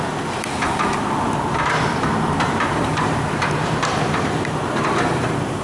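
Raindrops tapping irregularly against a window and sill, sharp separate ticks over a steady hiss of rain.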